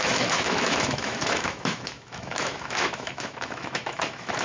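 A sheet of wrapping paper rustling and crinkling in irregular bursts as a dog noses and steps about on it and it is lifted around her, with a brief lull about two seconds in.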